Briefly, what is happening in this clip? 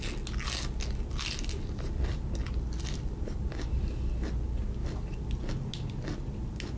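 A person biting and chewing crisp romaine lettuce wrapped around grilled cuttlefish: wet crunches and clicks of chewing.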